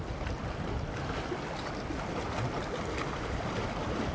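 Small waves washing and splashing against shoreline rocks, with a steady low rumble underneath.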